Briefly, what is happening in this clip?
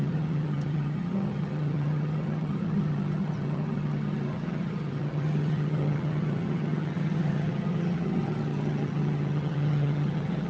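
Vehicle engine idling with a steady low hum, heard from inside the car.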